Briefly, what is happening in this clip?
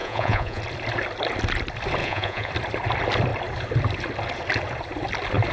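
Sea water rushing and splashing over an action camera mounted on the nose of a surfboard riding a wave: a steady rush with a low rumble and repeated sharp splashes.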